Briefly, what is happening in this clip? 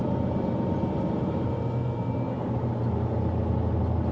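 Mercedes-Benz Citaro G articulated bus's diesel engine and Voith automatic gearbox running under way, heard from inside the cabin.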